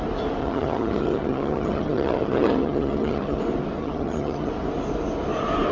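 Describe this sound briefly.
Metro train running through a tunnel, heard from inside the car: a loud, steady rumble of wheels and running gear.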